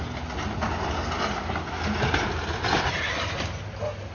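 Excavator demolishing a wooden building: timbers cracking and debris crashing down over the steady running of the diesel engine, with several louder crunches through the middle.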